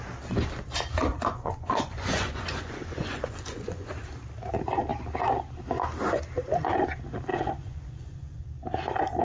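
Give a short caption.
Bull terrier gnawing a hard chew toy: irregular crunching and clicking of teeth on the toy in bursts with short pauses.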